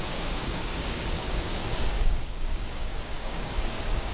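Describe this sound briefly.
Wind buffeting an outdoor camera microphone: a loud rushing noise with a low rumble, rising and falling in gusts.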